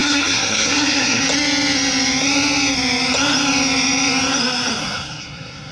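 The CG035 quadcopter's brushless motors and propellers whine steadily as it settles into its landing. About five seconds in, the motors spin down and the whine falls in pitch and fades out.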